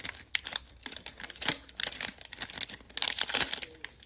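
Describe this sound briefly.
Plastic wrapper film being torn and peeled off a Mini Brands capsule ball.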